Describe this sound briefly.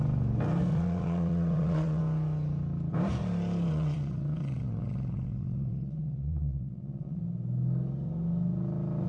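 2020 Dodge Scat Pack's 6.4-litre HEMI V8 running through Stainless Works headers and catless midpipes with no cats or mufflers, heard loud from inside the cabin on light throttle while driving. The exhaust note rises and falls repeatedly with the throttle, with several short rising sweeps.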